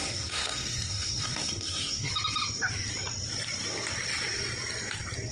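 Insects droning steadily at a high pitch, with a brief run of rapid chirping notes about two seconds in.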